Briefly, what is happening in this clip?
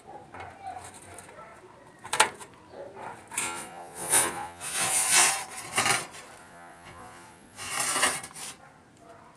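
Hand tin snips cutting thin painted galvanized steel sheet: runs of crunching, scraping cuts with the sheet rattling and clicking between them.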